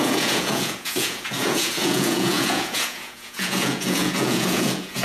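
Repeated rasping, rubbing strokes of hand work on the edge of cured fibreglass cloth and epoxy along a cedar-strip canoe's gunwale, as the sharp cloth edge at the sheer line is trimmed and smoothed. A low steady hum comes in about three and a half seconds in.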